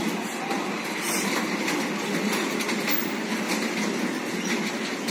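Rotating carousel platform of toy ride-on cars running: a steady mechanical rumble with scattered clicks and rattles.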